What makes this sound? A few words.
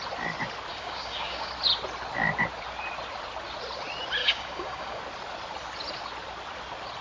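frog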